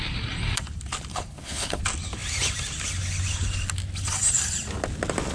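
Handling noise from rod and kayak: scattered light clicks and taps over a steady low rumble.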